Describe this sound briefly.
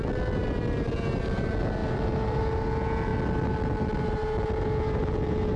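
2020 Yamaha R6 inline-four engine at racing speed, heard onboard with heavy wind rush.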